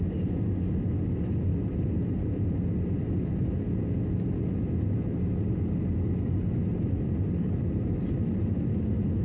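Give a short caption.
Steady cabin roar inside a jet airliner on its landing approach: engine and airflow noise heard from a window seat over the wing.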